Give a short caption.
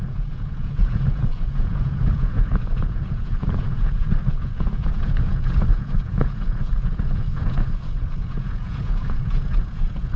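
Wind buffeting the microphone of a mountain biker's camera during a descent over snowy, rocky ground, with the rolling noise of the bike underneath.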